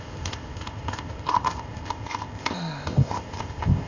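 Small terrier licking and lapping whipped cream from a cup, a run of irregular wet clicks and smacks.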